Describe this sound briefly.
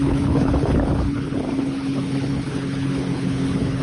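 Motorboat engine running steadily at a constant pitch, with wind and water noise over it.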